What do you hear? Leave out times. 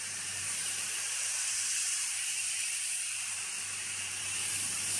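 Pressure-washer foam lance spraying snow foam onto a truck: a loud, steady hiss that swells and eases as the spray moves over the bodywork.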